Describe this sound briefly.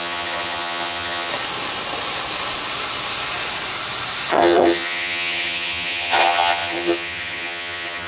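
Carbonated soda being poured from cans into plastic tumblers: a steady fizzing hiss.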